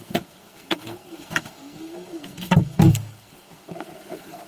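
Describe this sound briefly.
Metal-framed sofa bed being folded up by hand: scattered clunks, clicks and knocks of the frame and mattress.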